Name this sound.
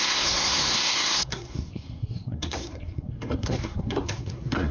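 impact wrench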